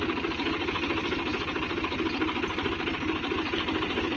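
Ghazi tractor's diesel engine running steadily under load, pulling a 16-disc harrow through the soil to drag it free where it had stuck.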